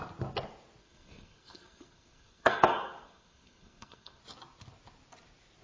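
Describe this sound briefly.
Knocks and clinks of a steel stack dado set and its washer being handled and set onto a 3D-printed holder post.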